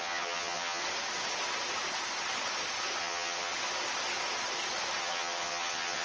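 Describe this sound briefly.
Steady rushing of running water, like a stream.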